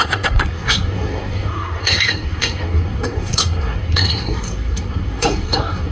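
Metal spoons and forks clinking and scraping against plates during a meal: scattered separate clicks, the sharpest about two seconds in.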